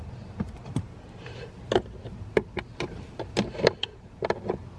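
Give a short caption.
Adjustable wrench clicking and knocking against a tight screw and its metal mount under a car's dashboard, in irregular sharp clicks as the wrench is refitted and turned, over a low steady hum.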